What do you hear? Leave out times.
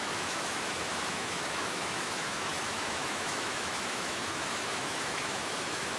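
Steady rain falling, an even hiss throughout.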